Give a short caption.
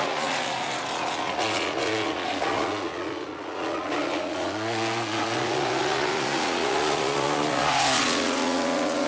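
The air-cooled flat-six of a Porsche 911 2.3 ST racing car, revving hard under acceleration, its pitch climbing and dropping back with each gear change.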